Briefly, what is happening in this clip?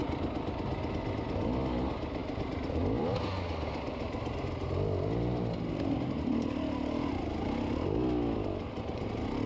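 Enduro dirt bike engine worked with short blips of throttle at low speed over rough ground, its note rising and falling over and over, with clatter from the bike over rocks.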